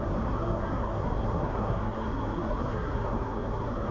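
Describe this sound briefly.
Steady noisy rumble with a low hum underneath, even in level and without distinct events.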